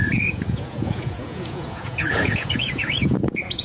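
Birds calling: a two-note rising whistle at the start, then a quick run of short chirps and whistled notes in the second half, over low rumbling noise. The sound cuts out briefly near the end.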